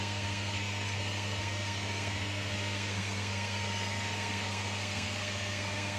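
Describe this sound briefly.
Ferris wheel cabin's air-conditioning unit running: a steady electrical hum under an even fan hiss.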